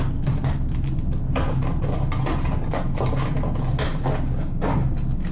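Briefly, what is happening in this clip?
An Upper Deck Trilogy hockey card box being opened and its wrapped packs handled and torn open: a run of light clicks, taps and rustles of cardboard and wrapper.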